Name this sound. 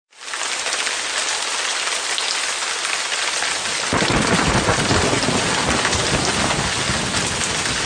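thunderstorm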